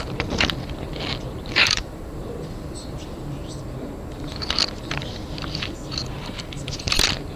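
Hands handling objects close to the microphone: scattered rustling and clicks, a louder crackle about one and a half seconds in, and a sharp click near the end.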